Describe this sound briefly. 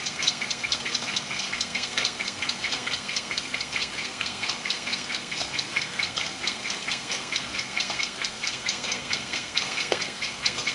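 Brass ship's clock by N.V. Observator Rotterdam ticking, faint, with a fast, even beat.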